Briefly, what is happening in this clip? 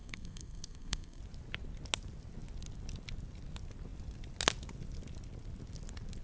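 Fire crackling.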